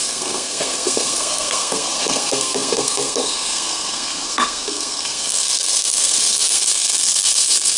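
A metal ladle stirring fish soup in a stainless-steel pot, with light clinks against the pot and one sharper knock about four and a half seconds in. From about five and a half seconds in, a steady sizzle of fish fillets frying in oil in a pan.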